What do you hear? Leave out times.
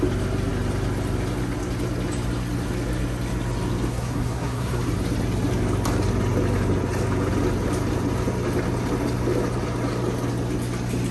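Reef aquarium's pumps and circulating water running: a steady low hum under a continuous rushing, trickling water noise.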